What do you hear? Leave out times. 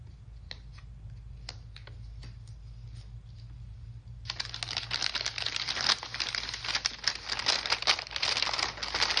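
Kraft paper mailing bag being handled.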